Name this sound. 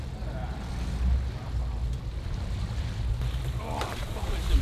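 boat engine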